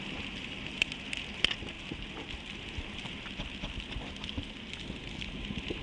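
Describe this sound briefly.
Underwater reef ambience: a steady crackling hiss full of scattered sharp clicks.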